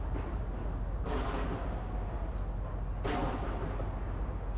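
Fireworks going off from a skyscraper, a continuous low rumble of detonations with three louder, crackling bursts about a second in, past the midpoint and at the very end.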